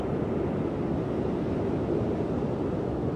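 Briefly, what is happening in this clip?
Steady outdoor beach ambience: wind on the microphone over the wash of surf.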